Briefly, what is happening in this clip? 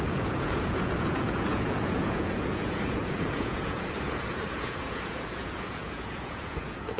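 Building implosion by explosive demolition: the blast of the charges and the rumble of a concrete-and-steel high-rise collapsing, in several edited takes.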